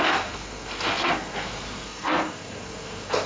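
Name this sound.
knocks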